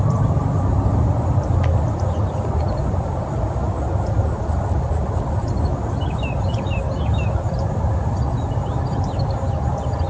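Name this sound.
jet airliner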